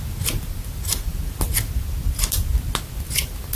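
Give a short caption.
Wood fire crackling.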